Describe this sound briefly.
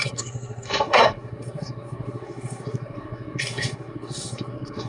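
Irregular small clicks and a few sharper knocks of hands handling small objects on a bench.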